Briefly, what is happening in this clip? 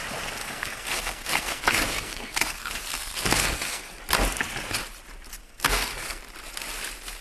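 Dry leaves, twigs and stems crackling and snapping irregularly as someone moves through forest undergrowth.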